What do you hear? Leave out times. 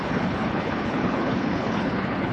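Steady jet engine noise from an ANA Boeing 777-300 climbing out after takeoff, a broad rumble with a faint steady whine over it.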